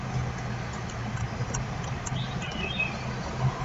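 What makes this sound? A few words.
mouse click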